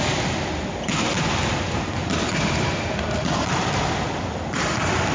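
A volleyball being hit and bounced on a wooden court: several sharp thuds, about a second apart, each echoing around a large hall.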